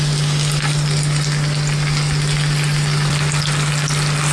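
Chopped onions frying in hot oil in a frying pan: a steady sizzle with scattered small pops and crackles.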